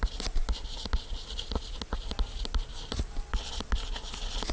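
Stylus tapping and scratching on a tablet while words are handwritten: irregular sharp ticks, several a second, over a low hum.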